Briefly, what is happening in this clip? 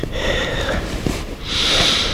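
A man breathing and sniffing through his nose close to the microphone: three or four separate noisy breaths, with a few faint ticks between them.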